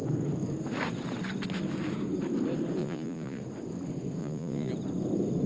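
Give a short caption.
Outdoor golf-course ambience: a steady low murmur of open-air noise.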